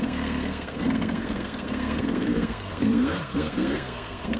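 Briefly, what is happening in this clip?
Enduro motorcycle engine revving up and down over and over in short throttle bursts.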